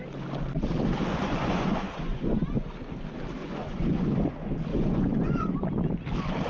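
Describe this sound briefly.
Wind buffeting the microphone in repeated gusts, with small waves washing at the water's edge.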